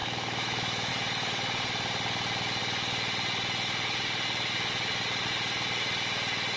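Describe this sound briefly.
Engine-driven core drill running steadily under load as its water-fed bit cuts an 8-inch hole in concrete.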